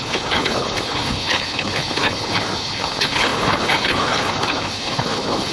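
Footsteps on a dry dirt forest trail: faint, irregular crunching and clicking of soil, leaf litter and twigs underfoot at a walking pace.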